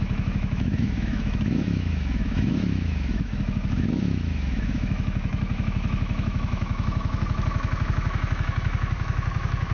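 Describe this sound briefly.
2021 Harley-Davidson Pan America Special's 1250 cc Revolution Max V-twin running through a Screaming Eagle muffler, idling with a steady pulse.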